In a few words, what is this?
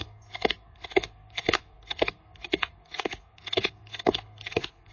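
clicking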